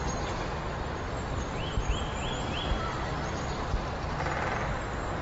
Lautertal, Germany - Duelling Woodpeckers
While walking to the area where I planned to record I heard three or four woodpeckers calling to each other. Luckily I had my Olympus LS-10 recorder in my hand and recorded them using the built in mics on the recorder.
2 March, 09:30